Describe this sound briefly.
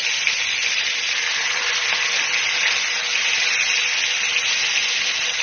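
Galunggong (round scad) frying in hot oil.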